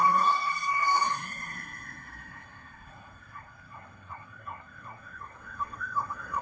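Fire truck sirens. One siren holds a steady high wail, then winds down in a long falling glide over several seconds. From about two seconds in, a second siren yelps in quick rising-and-falling sweeps, about two or three a second, growing louder.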